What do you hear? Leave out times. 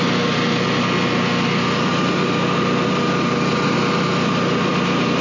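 Honeywell standby generator's engine running steadily, with the oil pressure switch wire left off so it keeps running instead of shutting down on low oil pressure: the oil pressure switch is faulty, stuck shorted.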